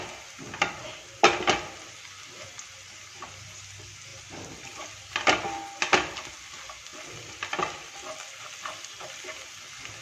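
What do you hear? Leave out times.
Cumin seeds, garlic and green chillies frying in hot ghee and oil in a stainless-steel pan, sizzling steadily while a silicone spatula stirs them, scraping and knocking against the pan now and then.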